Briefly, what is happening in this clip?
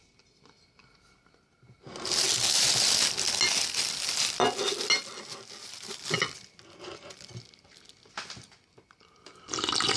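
Close-up eating sounds: a spoon clinking against a glass soup bowl, with crunching and chewing.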